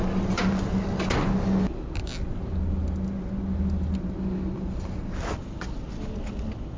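Footsteps and carried crab rings knocking on a metal dock gangway: two sharp knocks in the first couple of seconds, over a low steady hum.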